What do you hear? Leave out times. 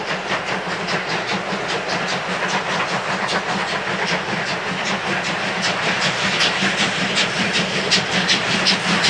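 Large steam locomotive passing close at speed: a loud rush of running gear, wheels and steam hiss with a regular clatter.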